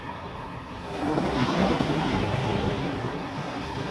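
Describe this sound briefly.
Small Pacific Ocean waves breaking on a sandy beach and washing up the shore, the surf swelling and ebbing.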